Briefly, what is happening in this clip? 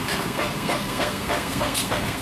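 Steady rain hiss.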